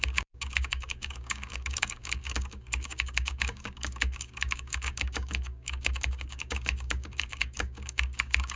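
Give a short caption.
Keyboard typing.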